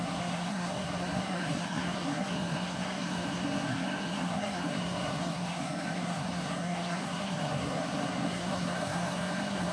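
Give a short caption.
Vermeer XR2 vacuum excavator running steadily while its dig tube sucks soil out of a pothole: a constant drone of several held tones over an even rushing noise.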